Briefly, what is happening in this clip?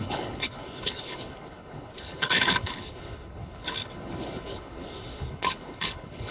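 A metal spirit level being picked up and set back down on gritty sand.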